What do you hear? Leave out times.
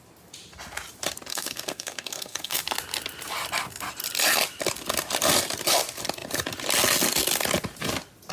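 Plastic wrapper of a Panini Prizm baseball card pack being crinkled and torn open by gloved hands.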